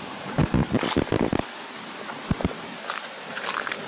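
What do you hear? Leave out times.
Footsteps crunching over dry leaves and twigs on a rocky forest path.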